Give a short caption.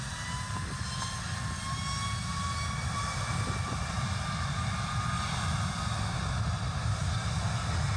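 Airbus A330 airliner's jet engines at take-off power, a rising whine over a deep rumble that grows steadily louder as the aircraft accelerates down the runway.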